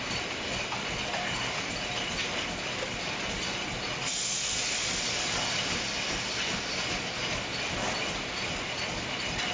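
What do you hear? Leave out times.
Estes EST/P24 24-head aerosol can leak tester running: a steady clatter of empty aerosol cans rattling along the conveyor and through the testing heads.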